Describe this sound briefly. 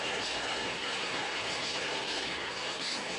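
Freight wagons rolling slowly past, their wheels clicking over rail joints at a regular beat.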